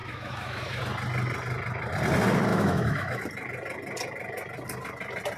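1992 Daihatsu Taft GT 4x4's diesel engine idling steadily with its typical diesel clatter. It grows briefly louder about two seconds in.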